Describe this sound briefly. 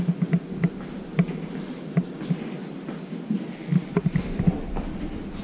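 Irregular light knocks and taps over a low steady background noise.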